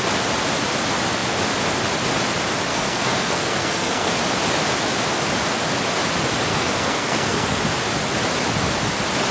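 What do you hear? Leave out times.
Whitewater cascades of a boulder-strewn mountain creek, rushing steadily and loudly without a break.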